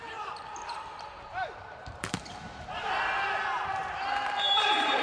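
Indoor volleyball rally: a few sharp ball strikes and short sneaker squeaks on the court floor. From about two and a half seconds in, players' shouts and crowd cheering rise and grow louder as the point ends.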